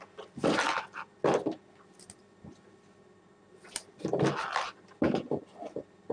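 Handling noise from a multimeter's test probes and leads being picked up and laid on a box on a desk: a few short rustles and knocks, with one sharp click about three and a half seconds in.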